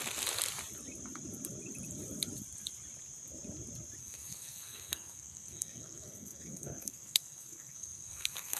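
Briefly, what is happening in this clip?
Hands tending a small wood cooking fire: intermittent rustling and crinkling with a few sharp clicks and snaps, over a steady high-pitched hiss.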